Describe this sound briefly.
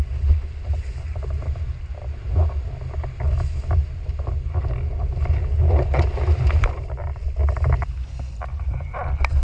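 Wind buffeting the microphone of a rig-mounted action camera on a sailing windsurf foil board, a heavy rumble that rises and falls with the gusts. Water rushes and splashes against the board underneath it.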